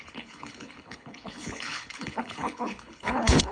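Chihuahuas play-fighting, making short pitched dog vocalisations. Near the end there is a loud bump as a dog knocks into the phone.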